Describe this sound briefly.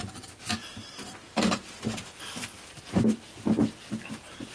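Scraper and hands cleaning old grease and dirt off a garden tractor's metal front wheel spindle: faint, scattered sharp clicks and short scrapes of metal on metal.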